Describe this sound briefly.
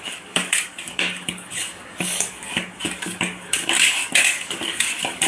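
Hand kneading yeasted maida pizza dough in a stainless steel bowl: irregular soft knocks and scrapes of the dough and hand against the metal.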